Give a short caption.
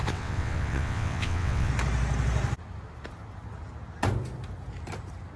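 Outdoor rumble with sharp thuds and taps of parkour landings and footfalls on paving.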